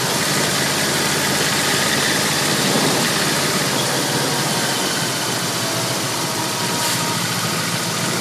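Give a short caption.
Yamaha V-Max 1200's V4 engine running under way with wind rush.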